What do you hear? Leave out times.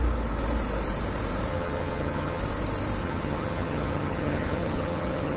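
Liebherr LTM 1800 mobile crane's diesel engine running steadily at a low idle.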